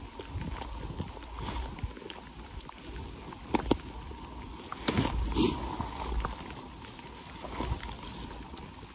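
Footsteps through wet, tall grass and brush: boots swishing and crunching in an irregular walking rhythm, with the loudest brushing about three and a half seconds in and again near the middle.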